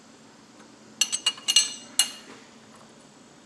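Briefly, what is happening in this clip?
Steel wrench clinking on the lathe's change-gear banjo nut as it is fitted and worked loose.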